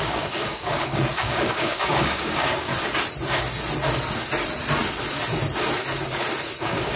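Hands rubbing and rolling homemade couscous granules in a metal tray: a soft, repeated rustle of grain, over a steady high hiss.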